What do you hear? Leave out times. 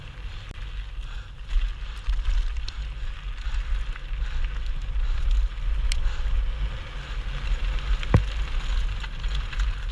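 Mountain bike descending a dirt trail at speed, heard through a GoPro: wind buffeting the microphone in a loud, steady low rumble over the noise of the tyres and the bike rattling over the ground, with a few sharp clicks.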